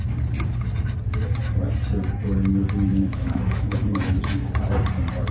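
Steel palette knife scraping and mixing oil paint on a wooden palette, in a run of quick, short scrapes and taps.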